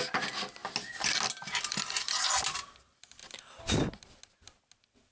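Handling noise on the camera's microphone: fingers rubbing and tapping over it, a dense rustling and clicking for about three seconds, then one loud knock about three and a half seconds in.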